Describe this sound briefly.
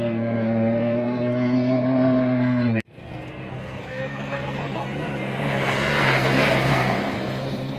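Rally jeeps racing past on a sand track, one after another in short cut-together shots. Each engine revs hard and climbs in pitch through the gears, swelling as the jeep nears and fading as it goes. The shots end abruptly.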